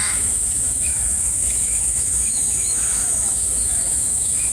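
Outdoor ambience: a steady high-pitched insect drone over a low rumble, with a short noisy burst at the very start and a few faint short chirps about halfway through.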